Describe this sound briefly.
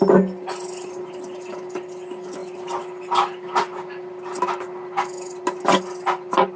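Metal wire clinking, tapping and scraping against a metal plate as it is bent around the rim by hand: a run of irregular sharp clicks, over a faint steady hum.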